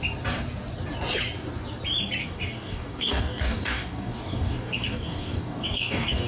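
A chick peeping: groups of short, high, falling chirps repeated every second or two, with a few sharp knocks in the middle.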